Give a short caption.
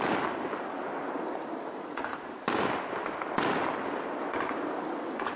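Fireworks display.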